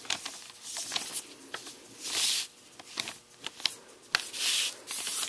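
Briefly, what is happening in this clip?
A wool pad rubbed back and forth along a dyed leather strap, applying a liquid finish.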